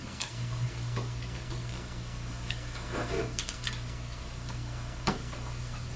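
Scattered light clicks and ticks of a manual screwdriver turning and snugging the volute screws on a Danner magnetic drive pump, the volute being seated onto the pump housing. A steady low hum runs under it and grows louder about half a second in.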